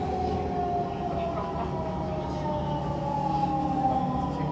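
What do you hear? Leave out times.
Siemens C651 electric train braking into a station: the traction motors' electric whine falls steadily in pitch, several tones gliding down together, over the rumble of the wheels on the track. The falling whine is the sound of regenerative braking.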